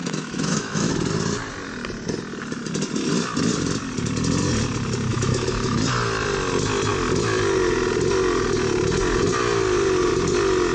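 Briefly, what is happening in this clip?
Two-stroke Yamaha 250 dirt bike engines running.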